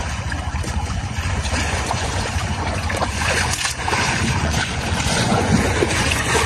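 Water splashing and sloshing in a concrete pool as an Asian elephant rolls over in it and a person wades through the water beside it. The splashing gets livelier about halfway through, over a steady low rumble.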